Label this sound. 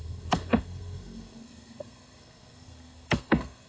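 knocking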